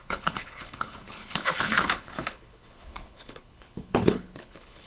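Stiff clear plastic packaging tray crackling and clicking in irregular bursts as hands flex and pry it to work a webcam free, loudest about two seconds in.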